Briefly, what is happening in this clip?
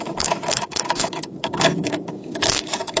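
Socket ratchet wrench clicking in short, irregular runs as it backs a 5/16 bolt out of a lawnmower engine's shroud.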